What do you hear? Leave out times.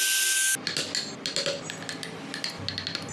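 Hand carving of wood with chisels and gouges: quick runs of sharp scraping and tapping strokes.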